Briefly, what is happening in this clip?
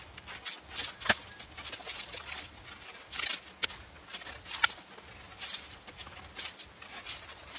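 A blade cutting out a piece of cardboard laid on a cardboard backing sheet: irregular short scratchy strokes and clicks, some louder than others.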